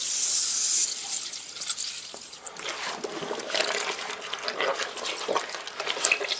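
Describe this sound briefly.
Hands squeezing and kneading a cloth bag of fermented wheat-flour mash in a stainless steel pot: irregular wet squelches and slaps.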